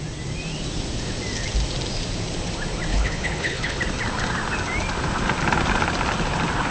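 Small birds chirping, with a quick trill of about eight notes roughly two and a half seconds in, over a steady outdoor background that grows a little louder toward the end.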